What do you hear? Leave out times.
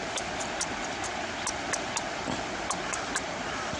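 Mouth sounds of a man eating grilled fish with his hands: wet smacks and crisp clicks of chewing, scattered irregularly, over a steady outdoor hiss.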